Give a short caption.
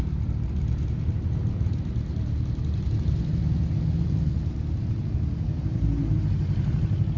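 Deep, steady engine rumble of cars rolling slowly past at low revs, led by an old pickup truck, with slow swells in the sound.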